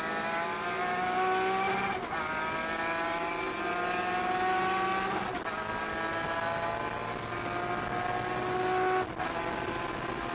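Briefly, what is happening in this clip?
Datsun 240Z race car's straight-six engine heard from inside the cabin, accelerating hard through the gears.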